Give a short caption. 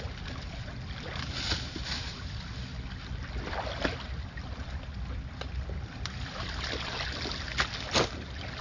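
Shallow creek water running, with repeated splashing and wet rustling as soaked leaf litter and sticks are pulled out of the water by hand and rubber boots slosh in the stream. A few sharp knocks stand out above it.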